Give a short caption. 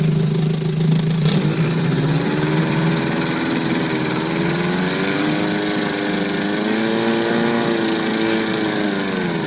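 Johnson TD-20 5 hp two-stroke twin outboard motor running.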